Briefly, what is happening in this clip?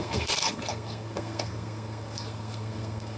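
Small clicks and knocks of makeup items being picked up and set down on a desk.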